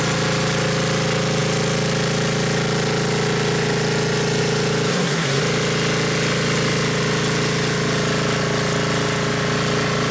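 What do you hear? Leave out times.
Diesel engine of an Ingersoll-Rand MC-2A rotary screw air compressor being started: a brief spell of cranking.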